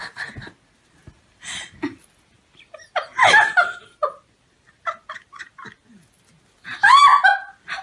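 A person laughing in short bursts, with the loudest laughter about six and a half seconds in.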